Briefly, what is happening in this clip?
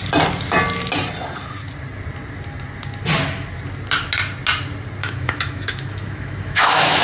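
Bay leaves and cumin seeds crackling faintly in hot oil in an aluminium kadai.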